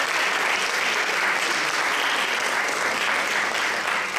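Audience applauding, a steady, dense clapping that is louder than the talk around it.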